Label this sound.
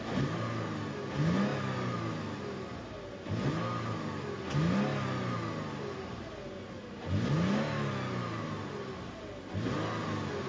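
car engine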